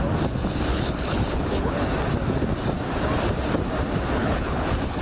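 Steady low rumble of a tugboat's engine as it passes close by, mixed with wind on the microphone.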